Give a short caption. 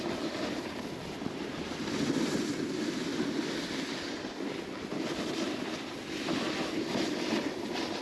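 Wind rushing over the microphone during a downhill ski run.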